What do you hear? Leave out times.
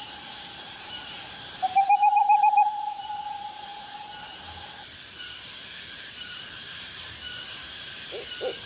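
Owl calls.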